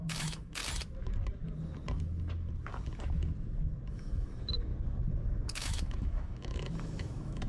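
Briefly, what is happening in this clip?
FUJIFILM X100V shutter clicking.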